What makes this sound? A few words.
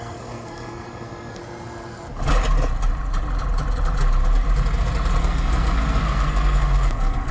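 engine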